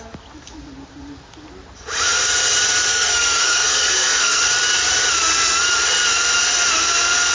Soundscapes > Other
Electric chainsaw, large pine 04/26/2023
Cutting tree with electric chain saw
tree-work, electric, chainsaw, cutting